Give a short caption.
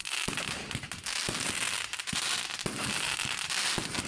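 Aerial fireworks display: shell bursts bang in quick, irregular succession over a dense, continuous crackle of white glitter stars.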